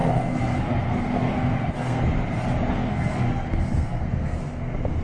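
Taipei Metro train running on surface track, heard from inside the car: a steady rumble of wheels on rail with a faint steady high tone. Another metro train passes close on the next track at the start.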